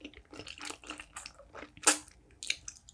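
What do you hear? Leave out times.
Close-miked wet mouth sounds of eating.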